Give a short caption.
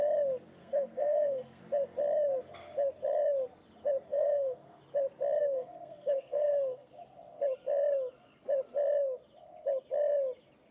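Spotted dove giving its bowing courtship coo.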